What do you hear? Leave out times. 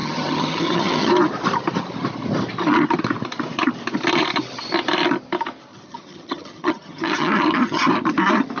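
A hand and cloth scrubbing the inside of a plastic washing-machine tub.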